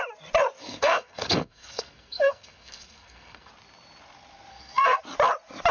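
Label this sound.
dog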